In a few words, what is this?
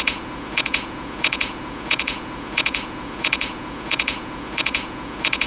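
click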